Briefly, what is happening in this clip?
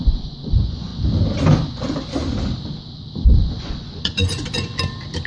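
Metal spoon stirring a runny milk, egg and melted-butter mixture in a ceramic bowl.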